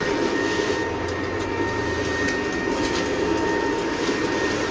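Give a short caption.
Ryobi battery-powered backpack leaf blower running steadily.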